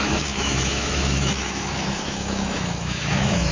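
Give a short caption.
Car-wash pressure washer running: a steady pump-motor hum under the hiss of the high-pressure water jet spraying against the car's wheel and body.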